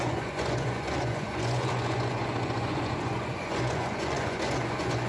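Electric hand mixer running steadily, its wire beaters whisking runny cake batter in a glass bowl.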